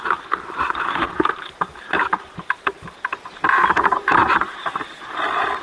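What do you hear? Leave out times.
Mountain bike on a gravel and stone track.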